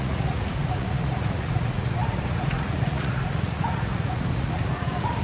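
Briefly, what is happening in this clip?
Forest ambience: insects chirping in quick, evenly pulsed high trains.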